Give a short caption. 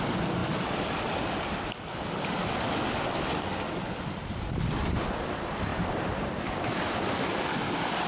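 Small waves washing up on a sandy beach, with wind blowing across the microphone.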